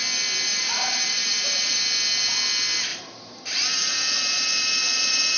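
Surgical power pin driver whining steadily as it drives a 0.054-inch pin into a dog's tibia. It stops for about half a second around two and a half seconds in, then winds back up and runs on.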